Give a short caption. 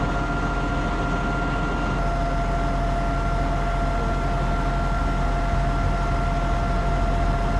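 A heavy vehicle engine running steadily with a constant hum, as from the aerial platform truck or crane at work.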